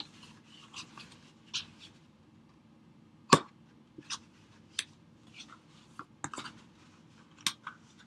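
Cardstock being handled and folded on a craft mat: faint paper rustles with scattered light taps and clicks at uneven intervals, the sharpest about three and a half seconds in.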